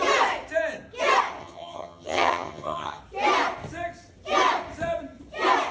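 A class of karate students shouting together in unison, about once a second, each shout on a drilled punch or kick.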